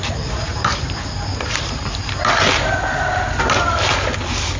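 A rooster crowing quietly, starting about two seconds in, over a few light clicks and rustles from hands folding banana-leaf parcels.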